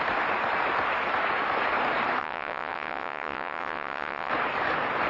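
A large audience applauding steadily and loudly.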